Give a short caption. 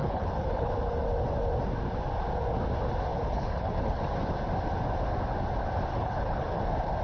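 Passenger train running steadily, heard from inside a carriage at the window: a continuous rumble of wheels on rails, with a mid-pitched hum that comes and goes.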